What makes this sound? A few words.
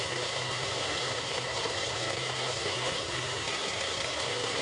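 milling machine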